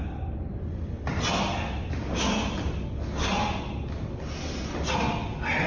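Sharp, hissing exhalations forced out through the nose and mouth by a karate practitioner, about six of them spaced roughly a second apart, each timed with a strike or kick.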